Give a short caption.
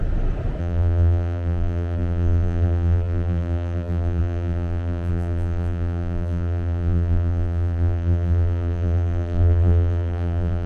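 TTC subway car running through the tunnel between stations, heard from inside the car: a steady, low rumble of wheels on rail with small swells in loudness.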